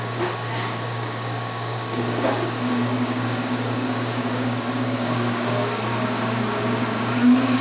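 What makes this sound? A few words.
electric motor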